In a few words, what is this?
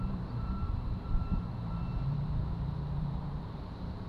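back-up alarm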